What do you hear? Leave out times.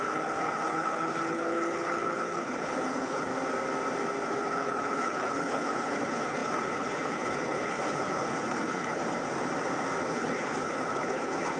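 In-car sound of a BMW E90 325i race car's straight-six engine under power, over steady wind and road noise.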